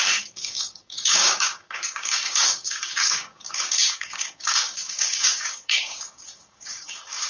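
Plastic packaging crinkling and rustling in irregular bursts as round crackers are unwrapped and handled.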